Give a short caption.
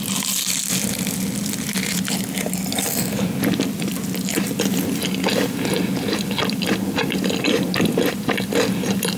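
Close-miked chewing of a Jamaican beef patty, with soft crunching and crackling of its flaky pastry crust and many small wet mouth clicks.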